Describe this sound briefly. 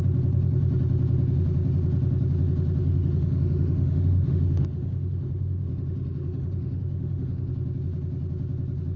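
An engine running steadily at an even idle.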